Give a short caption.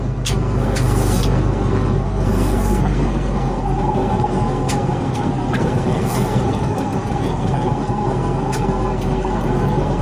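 Trabant 601's two-cylinder two-stroke engine running steadily as the car drives, heard from inside the cabin, with a few brief hissing swells.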